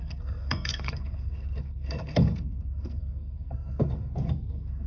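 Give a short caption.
Brake caliper being pried and worked off a disc brake rotor: scraping and clanking of metal parts with several sharp knocks.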